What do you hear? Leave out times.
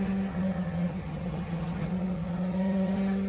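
Fiat 124 Sport Coupe's twin-cam four-cylinder engine racing at high revs, heard from inside the cockpit.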